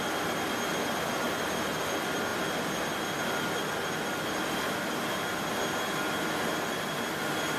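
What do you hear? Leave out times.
3200 mm copy-paper machine running at its wet end: a loud, steady mechanical roar with several thin, steady high whines over it.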